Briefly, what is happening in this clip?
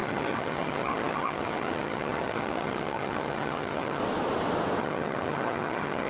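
Ocean surf breaking and washing up a sandy beach, a steady rush.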